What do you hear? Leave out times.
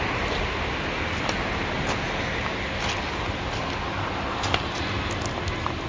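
Wind buffeting the microphone outdoors: a steady rushing noise, heaviest in the lows, with a few faint short high ticks.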